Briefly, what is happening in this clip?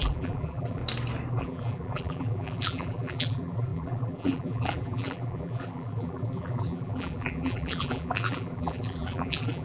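Close-miked chewing and crunching of crispy seasoned fried potato sticks, with many sharp crunches spread throughout, over a low steady background hum.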